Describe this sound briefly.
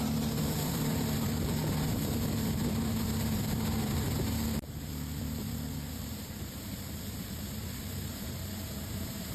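Motorboat engine running under way with the rush of wind and water.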